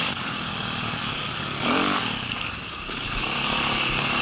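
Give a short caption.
Enduro dirt bike engine heard close up from the rider's helmet, running continuously and revving up and down again and again as the bike is ridden over rough ground.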